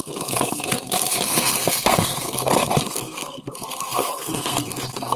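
Plastic wrapping on trading card packs crinkling and tearing as it is handled and opened by hand, with irregular crackles and a few sharper snaps.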